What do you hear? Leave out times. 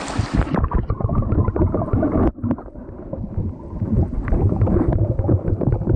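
A brook rushing over rocks, a steady hiss.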